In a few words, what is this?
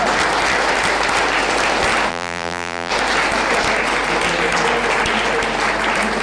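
applause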